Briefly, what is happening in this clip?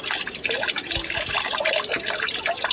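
Water dripping and trickling: many small drops falling and splashing, unevenly spaced.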